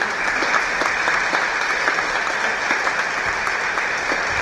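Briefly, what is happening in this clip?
Audience applauding in a concert hall.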